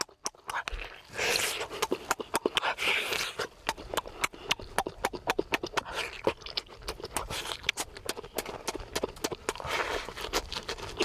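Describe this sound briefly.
Chewing and lip-smacking close to the microphone while eating roasted duck.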